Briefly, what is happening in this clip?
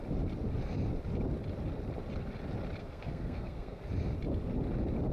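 Wind buffeting the microphone while cycling.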